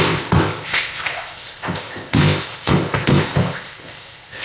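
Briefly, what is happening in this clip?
A rubber play ball bouncing on a concrete garage floor: about seven sharp bounces at uneven intervals, each ringing briefly in the room.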